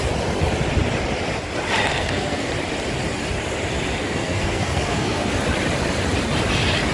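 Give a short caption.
Steady rushing of a waterfall.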